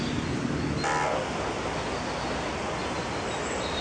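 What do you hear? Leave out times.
Woodland birds calling over a steady outdoor hiss.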